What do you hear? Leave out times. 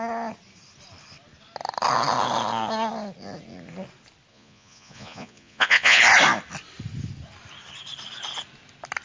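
A Chihuahua growling and grumbling while its head is scratched.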